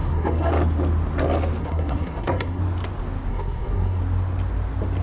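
Hands working sonar transducer cables and plastic connectors into a grommet: soft rustling and small clicks, with one sharper click about two seconds in, over a steady low hum.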